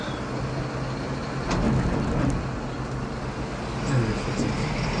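Inside a moving gondola cabin of an urban cable car: a steady low hum from the cabin travelling along its cable, with a few faint clicks and knocks.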